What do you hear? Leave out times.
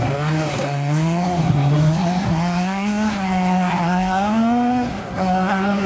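Rally car engines revving hard at full throttle, the pitch climbing and dropping again and again with gear changes and lifts.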